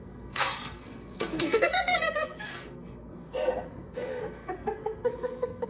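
A person laughing, with a quick run of high giggles about a second in.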